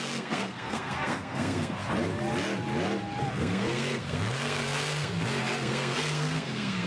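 Grinder monster truck's supercharged V8 engine revving hard during a freestyle run, its pitch climbing and dropping again and again, then held fairly steady for a couple of seconds.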